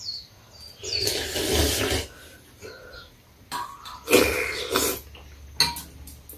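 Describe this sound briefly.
People slurping soup from spoons: a run of short slurps.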